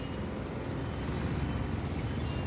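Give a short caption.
Road traffic crossing at a level crossing.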